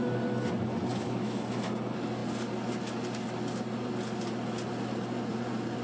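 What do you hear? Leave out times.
Machinery running with a steady hum and scattered light clicks.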